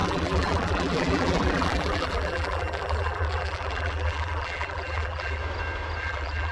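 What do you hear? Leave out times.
Level-crossing bell ringing in even strokes while a VIA Rail passenger train behind an F40PH diesel locomotive sounds several horn blasts.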